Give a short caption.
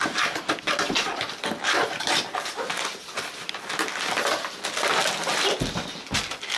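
Cardboard box being opened by hand: irregular quiet rustles, scrapes and small knocks as the flaps are bent open, with crinkling of the plastic-wrapped inflatable inside.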